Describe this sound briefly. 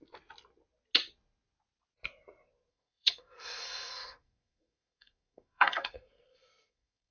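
Close-up chewing and crunching of crispy food, including crispy scrambled egg, pancit noodles and chicharon.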